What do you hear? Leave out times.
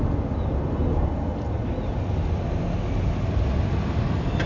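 City street traffic: a steady rumble of cars passing on the road, with a few faint high chirps over it.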